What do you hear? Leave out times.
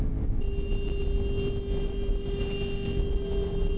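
Motorcycle riding at speed.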